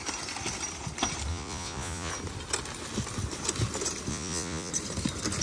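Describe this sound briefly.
Team of draft mules skidding a log: hoofbeats on dirt, clinking trace chains and the log scraping along the ground.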